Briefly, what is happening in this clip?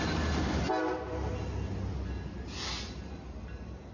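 Freight train diesel locomotives sounding their air horn in about ten separate blasts as they approach and pass, over a steady low engine rumble and the noise of the train rolling by.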